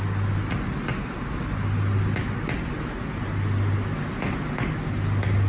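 A small yellow bird pecking at window glass with its bill: about seven sharp taps, mostly in quick pairs.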